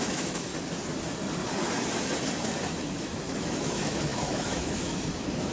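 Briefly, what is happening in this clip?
Union Pacific freight locomotive 5268 sounds its horn in several blasts.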